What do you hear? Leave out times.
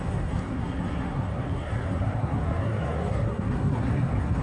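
Wind rumbling on the microphone.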